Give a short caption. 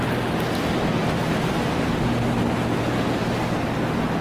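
Pool water sloshing and lapping as waves run across it, with a steady low hum beneath.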